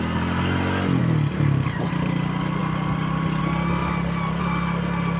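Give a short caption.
Small motorcycle engine running while under way, heard from the rider's seat. Its pitch climbs as it picks up speed and drops back, several times over.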